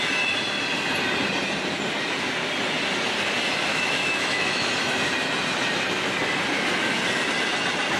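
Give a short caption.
Double-stack container train cars rolling steadily past: a continuous noise of steel wheels on rail, with a high wavering wheel squeal over it.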